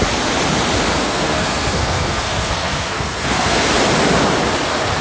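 Small waves breaking and washing up on a sandy beach, a steady surf hiss that swells louder about three and a half seconds in as a wave runs up the shore.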